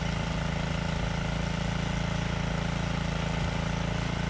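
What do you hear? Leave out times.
Gasoline engine of a two-stage snowblower running steadily.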